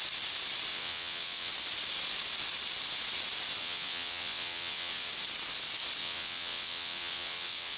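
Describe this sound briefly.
Chicken pieces sizzling in a frying pan.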